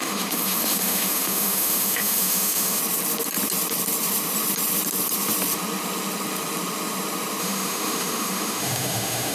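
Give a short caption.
Minced meat and garlic sizzling in oil in a non-stick frying pan, with a wooden spatula scraping and clicking against the pan.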